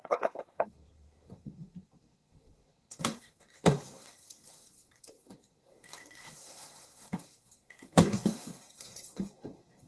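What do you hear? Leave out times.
Hands working on a plastic pipe ventilation fan in the ceiling: irregular sharp clicks and knocks from its grille and housing, with plastic rustling in between.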